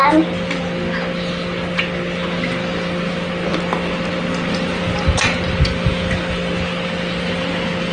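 Steady low electrical hum in a small room, with a few faint taps and clicks from handling at the table. The sharpest click comes about five and a half seconds in.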